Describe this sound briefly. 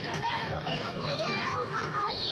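Young children's high voices shouting, squealing and chattering as they play, many short calls one after another, over a steady low hum.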